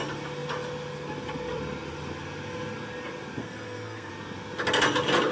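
Crawler crane's engine running steadily as the machine swings its clamshell grab bucket on the hoist ropes, with a louder burst of noise near the end.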